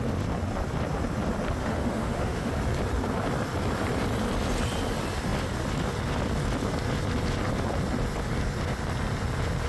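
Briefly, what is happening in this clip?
Motorcycle riding at speed on a city road: steady engine and road noise with heavy wind buffeting on the microphone.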